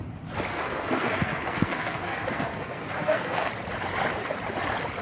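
Water splashing and sloshing as someone wades through shallow water, starting abruptly about half a second in.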